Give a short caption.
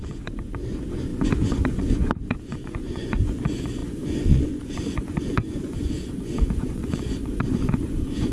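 Wind buffeting the microphone during a mountain bike ride on a rough trail, with many scattered clicks and knocks from the bike rattling over bumps.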